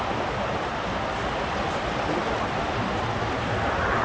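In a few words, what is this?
ambient noise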